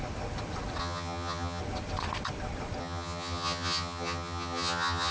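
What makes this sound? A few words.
Stirling engine fan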